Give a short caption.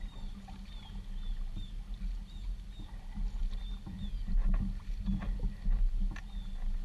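A kayak being paddled with a double-bladed paddle: the blades dipping and splashing in rhythm.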